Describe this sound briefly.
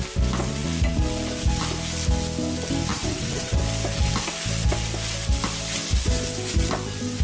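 Bite-size chicken thigh pieces sizzling in oil in a nonstick frying pan, stirred and pushed around with a wooden spatula.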